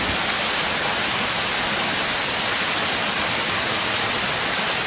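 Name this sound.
waterfall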